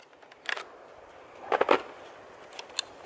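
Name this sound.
airsoft gun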